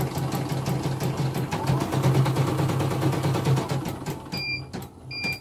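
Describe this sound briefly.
CNY computerised embroidery machine stitching at speed with rapid, even needle strokes.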